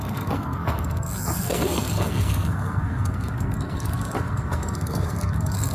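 Okuma baitfeeder spinning reel ticking and whirring as a hooked fish is fought and reeled in, with irregular clicks from the reel. A steady low wind rumble on the microphone runs underneath.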